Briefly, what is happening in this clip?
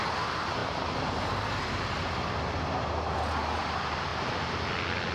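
Stadler diesel freight locomotive sounding its horn in two short blasts.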